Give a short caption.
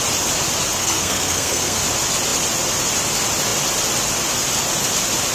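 Steady moderate rain falling, an even rushing noise with no let-up.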